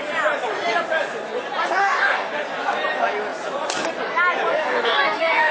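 Ringside spectators calling out and talking over one another, with a single sharp knock about three and a half seconds in.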